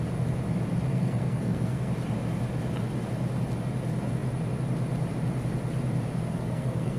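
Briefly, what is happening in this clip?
A steady low mechanical hum, even in level, with a faint thin high whine above it.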